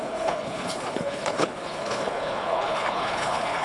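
Murmur of a large cricket crowd, with one sharp crack about one and a half seconds in, a bat striking the ball, and a couple of fainter knocks just before it.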